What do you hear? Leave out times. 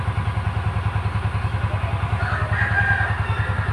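Stationary diesel engine of an irrigation water pump for the rice fields, running steadily with a low, even throb that never changes.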